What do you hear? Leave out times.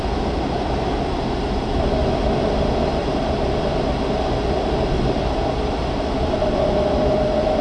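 Steady rush of airflow inside a Grob 103 glider's cockpit in flight, with a wavering whistle over a low rumble.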